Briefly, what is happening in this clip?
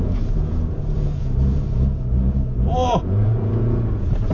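Small hatchback's four-cylinder engine working hard under load while the car climbs a steep grassy hill.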